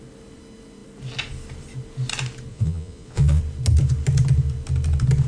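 Typing on a computer keyboard: a few scattered keystrokes, then a quick run of keys from about three seconds in.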